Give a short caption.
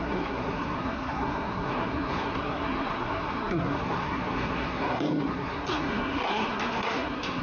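Large aluminium stock pots clanking and knocking against each other and the metal range as they are handled, a dozen or so irregular clatters over a steady kitchen hum.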